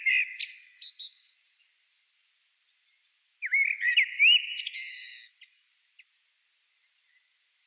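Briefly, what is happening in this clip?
Common blackbird singing.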